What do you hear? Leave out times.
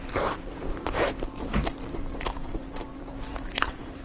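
Close-miked biting and chewing of a soft seaweed-wrapped roll, with frequent wet mouth clicks and smacks throughout. A faint steady low hum lies underneath.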